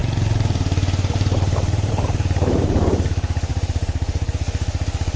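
TVS Apache motorcycle's single-cylinder engine running at a steady cruising pace, its exhaust pulses beating evenly, heard from on the moving bike.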